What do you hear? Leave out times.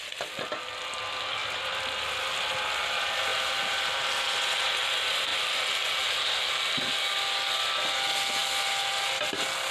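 Fish pieces and lemongrass frying and sizzling in an aluminium pot while a metal spoon stirs them, scraping and clinking against the pot.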